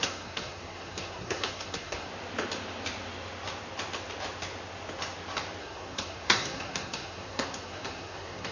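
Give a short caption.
Scattered small clicks and taps at an irregular pace over a low steady hum.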